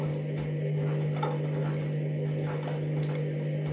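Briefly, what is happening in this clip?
Candy washing machine humming steadily during its long start-up phase: a constant low electrical tone with faint scattered clicks and taps over it.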